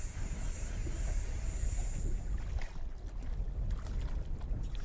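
Wind buffeting the microphone with a steady low rumble, while a fishing reel is wound in against a fish. The reel's high whirr stops about two seconds in, leaving a few light clicks.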